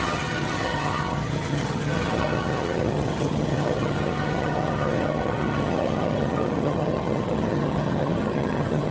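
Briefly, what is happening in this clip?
CSX freight train passing close by.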